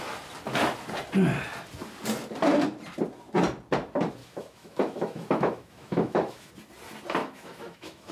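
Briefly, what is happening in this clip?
Irregular knocks and clanks of hand tools and metal parts being handled while a snowmobile's drive and skid are taken apart.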